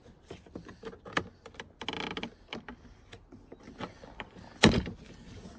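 Plastic pry tool levering at the car's interior door-handle trim: small clicks and knocks with a short grating creak of plastic about one and a half seconds in, then one loud sharp snap about four and a half seconds in.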